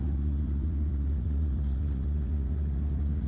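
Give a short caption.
Heavy truck diesel engine running steadily, a low even drone with no change in speed.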